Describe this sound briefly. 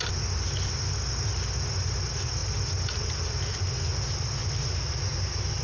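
Nissan Altima engine idling steadily, with a steady high-pitched tone alongside.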